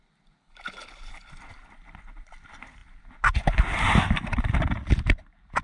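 Water splashing and dripping as a striped bass is let go over the side of a kayak and the hand comes out of the water. About a third of the way in, a hand touching the camera close to the microphone takes over with loud rubbing and knocking, then a few sharp clicks near the end.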